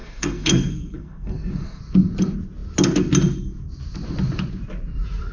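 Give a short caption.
Chuck key working the jaw screws of a four-jaw independent lathe chuck: scattered metallic clicks, knocks and clunks as the jaws are adjusted one by one and the chuck is turned by hand to centre a square steel bar.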